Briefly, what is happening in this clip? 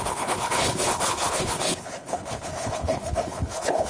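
A stiff brush scrubbing a plastic beehive part in washing-soda water, in quick, even back-and-forth strokes, to strip off wax and propolis residue.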